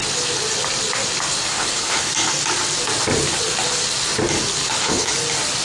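Diced carrots frying gently in oil in a pan with a steady sizzle, stirred with a spatula that scrapes and taps against the pan now and then. They are being sautéed after salt, turmeric and onion have been added, so that the carrots take up the spices.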